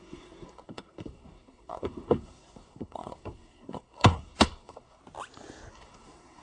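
Hard plastic cargo-area trim cover of a Honda Passport being handled and pressed into its clips: scattered clicks and knocks, with two loud thunks in quick succession about halfway through.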